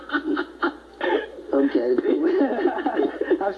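Two men laughing together: a quick run of short chuckles, a brief lull about half a second in, then more laughter.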